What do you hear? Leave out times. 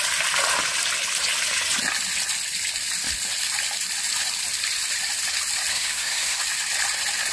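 Outdoor ambience dominated by a dense, steady chorus of calling animals, insects or frogs, full of fine clicks.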